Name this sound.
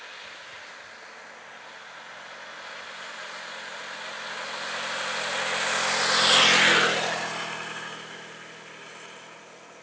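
vehicle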